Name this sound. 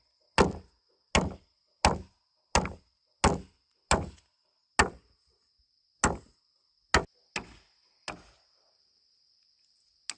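chopping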